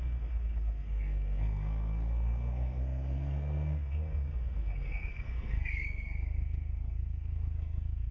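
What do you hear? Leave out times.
Lada 2107's four-cylinder engine running through a 50 mm sport exhaust with a stainless tip, idling and blipped several times, the pitch rising and falling with each rev.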